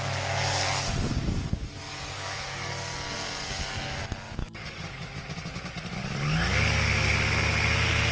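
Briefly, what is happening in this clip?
Paramotor engines and propellers running.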